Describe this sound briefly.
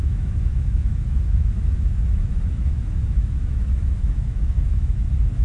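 Wind buffeting the microphone: a steady, low, fluttering rumble.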